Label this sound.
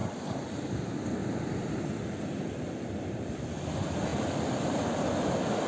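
ocean waves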